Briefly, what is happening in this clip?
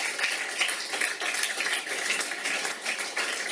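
Audience applauding steadily: a continuous patter of many hands clapping.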